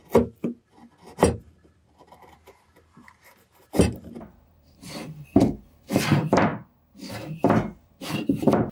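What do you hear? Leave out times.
Hand chisel and other hand tools cutting wood by hand: a quick, irregular series of separate short scraping strokes and knocks, as the joint is pared and shaped.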